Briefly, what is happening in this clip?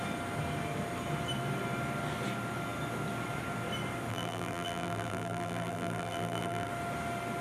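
Haas VF-3 vertical machining center standing powered up: a steady mechanical hum with a constant mid-pitched whine.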